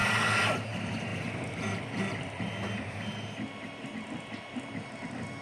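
Monoprice Select V2 3D printer running a print: its stepper motors whine in short tones that change pitch as the print head and bed move, over a steady mechanical hum.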